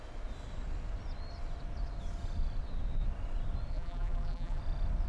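Small birds chirping repeatedly in short, swooping calls over a continuous low, fluctuating rumble.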